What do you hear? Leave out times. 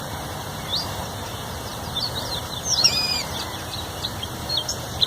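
Male common reed bunting singing.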